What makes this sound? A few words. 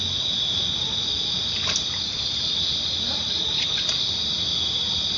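frog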